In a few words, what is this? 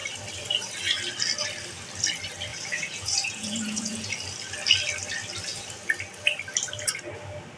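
water tap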